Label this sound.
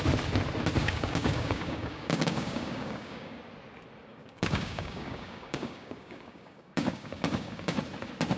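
fireworks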